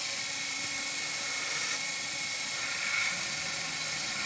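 Electric belt grinder running, its abrasive belt grinding a steel knife blade made from an old saw blade. A steady hiss with a thin, high whine that stays even.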